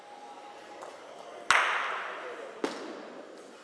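Bocce balls knocking hard: one loud sharp crack with a long echo through the hall, then a second, shorter knock about a second later.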